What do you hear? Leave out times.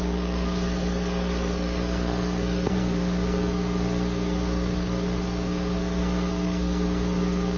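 Steady electrical mains hum with a stack of overtones.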